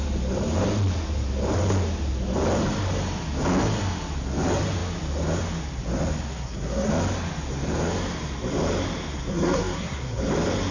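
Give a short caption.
1965 Alfa Romeo Giulia Sprint GT's twin-cam four-cylinder engine running at a fast idle of about 1,800 rpm while it warms up, heard from inside the cabin.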